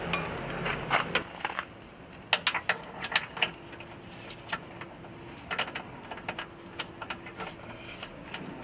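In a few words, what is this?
impact wrench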